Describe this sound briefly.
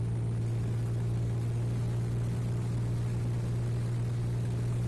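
Cabin noise of a Zlin Z-43 light aircraft on approach: its piston engine and propeller run steadily at one constant pitch.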